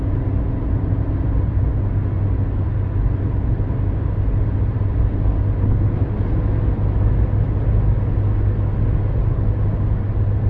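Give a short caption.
Steady low rumble of outdoor background noise with a faint constant hum, unchanging throughout.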